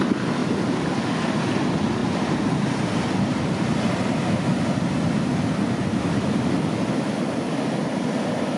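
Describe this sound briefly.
Large shorebreak waves breaking and washing up the beach: a continuous rush of surf that swells and eases as waves come in.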